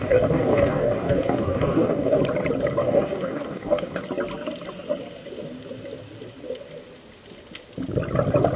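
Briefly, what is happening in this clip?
Scuba diver's exhaled bubbles rushing out of the regulator underwater.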